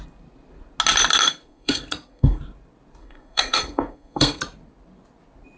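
Metal spoon clinking against a drinking glass and ice cubes as cubes of coffee jelly are spooned in over the ice. A scatter of separate clinks and taps with quiet gaps between them, busiest about a second in.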